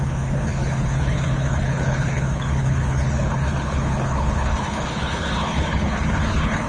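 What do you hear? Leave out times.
EMD WDP-4D diesel locomotive's two-stroke V16 engine running under power as it approaches with a passenger train.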